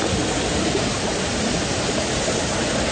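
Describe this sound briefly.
Mountain stream rushing over boulders and a small waterfall pouring, a steady rush of water running strong even in midwinter.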